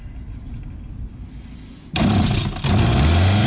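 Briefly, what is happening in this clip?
Freshly rebuilt McCulloch Mac 3516 45 cc two-stroke chainsaw engine being started.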